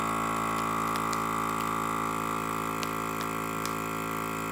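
Small Ziploc countertop vacuum sealer's pump running steadily, sucking the air out of the bag during the vacuum stage before it seals. A few faint ticks sound over the hum.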